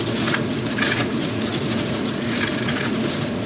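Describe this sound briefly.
Day-old guinea fowl keets peeping, short high chirps scattered throughout, over soft clicks and rustles of small feet and beaks in straw bedding.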